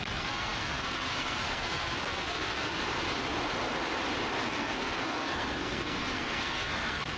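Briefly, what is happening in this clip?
NASA RS-25 liquid-hydrogen/liquid-oxygen rocket engine running in a ground hot-fire test.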